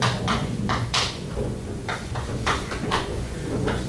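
Chalk tapping and scratching on a chalkboard as lines are written: a string of short, irregular taps, about ten in all, the loudest about a second in.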